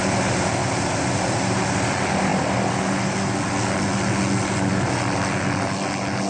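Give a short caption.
Small helicopter running on the ground with its main rotor turning, a steady sound holding several constant tones.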